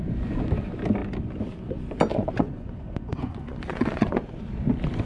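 Scattered light clicks and knocks of fishing tackle and kayak gear over a low rumble of wind and water, while a fish is reeled in on a bent spinning rod.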